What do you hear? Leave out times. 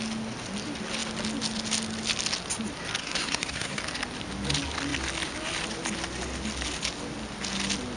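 A dwarf hamster rustling and scratching through shredded paper bedding: irregular small crinkles and light scrapes.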